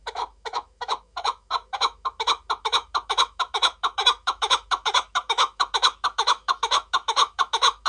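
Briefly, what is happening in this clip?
Caged chukar partridge calling.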